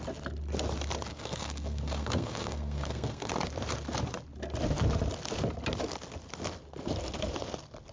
Soundscapes > Nature
Walking on Dry Crunchy Forest Floor (Bedgebury Forest)
📍 Bedgebury Pinetum & Forest, England 14.05.2025 11.39am Recorded using a pair of DPA 4060s on Zoom F6